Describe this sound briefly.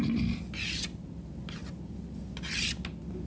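Chalk drawing on a chalkboard: short scratchy strokes and taps of chalk in a run of separate lines.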